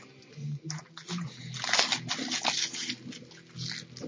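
Foil trading-card pack wrappers crinkling and cards being handled, in short irregular rustles.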